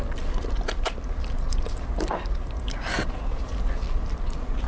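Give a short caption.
Close-up biting and chewing on braised pork trotter.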